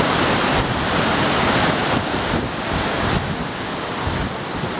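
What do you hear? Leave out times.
Waterfall pouring over rocks into its plunge pool: a steady rushing of falling water.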